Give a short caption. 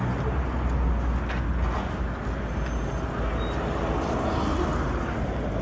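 Steady street traffic, with vehicles passing on the road.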